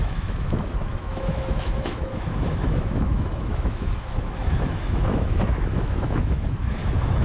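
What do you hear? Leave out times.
Strong wind buffeting the microphone on a moving bicycle: a loud, uneven, gusting rumble.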